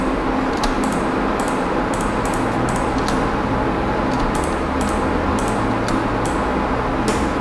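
Irregular clicking of a computer mouse and keyboard, several clicks a second with short gaps, over a steady low hum.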